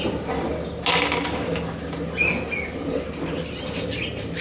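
Small spinning tops whirring on a wooden chair seat, a steady hum, with one sharp knock about a second in and a brief high squeak about two and a half seconds in.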